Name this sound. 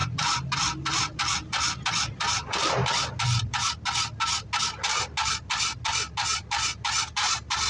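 saw file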